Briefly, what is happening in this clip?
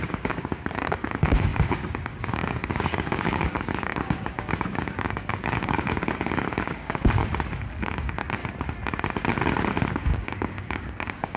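Fireworks display: a steady run of overlapping bangs and crackling from aerial shells, with a few heavier booms spread through.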